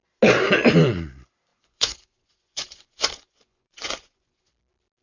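A man coughing once, under half a second in, then four short crackles of a foil trading-card pack wrapper being torn open by hand.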